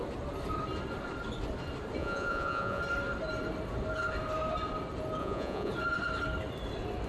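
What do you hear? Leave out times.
Disneyland Railroad steam train running.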